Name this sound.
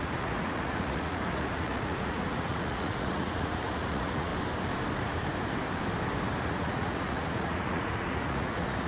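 waterfall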